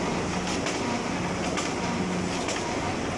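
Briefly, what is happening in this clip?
Asta Pro-Falcons chicken cutting machine running.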